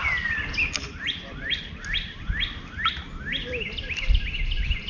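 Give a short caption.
A songbird singing: a few slurred whistles.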